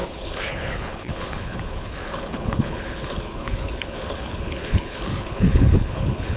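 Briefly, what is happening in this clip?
Wind buffeting the microphone of a chest-mounted GoPro on a moving road bike.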